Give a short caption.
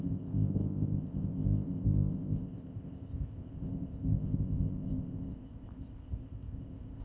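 Thunder.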